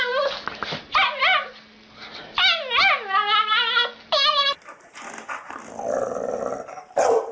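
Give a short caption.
Dogs barking.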